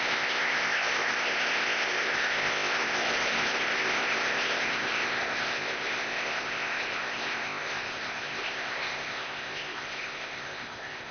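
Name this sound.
applause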